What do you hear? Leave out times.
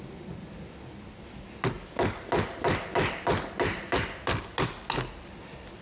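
A wooden baton strikes the spine of a bushcraft knife driven into a short log, splitting the wood.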